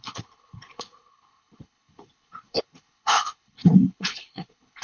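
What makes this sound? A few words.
keyboard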